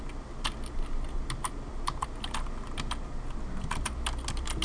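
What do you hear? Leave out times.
Typing on a computer keyboard: irregular clicking keystrokes, some in quick runs, over a faint steady low hum.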